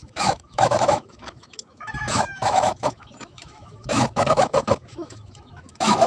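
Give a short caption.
Corded electric drill driving screws into a speaker cabinet's cover panel, in about seven short bursts with pauses between.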